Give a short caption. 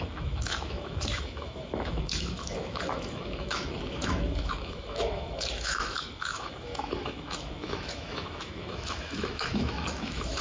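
Close-up, quiet chewing and wet mouth sounds of a person eating rice and curry by hand: many short soft clicks and smacks.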